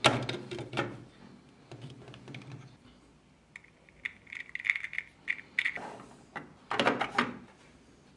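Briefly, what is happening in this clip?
3D-printed plastic parts being handled and fitted together by hand: scattered clicks, knocks and scrapes.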